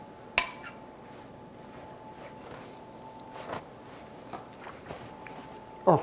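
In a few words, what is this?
spoon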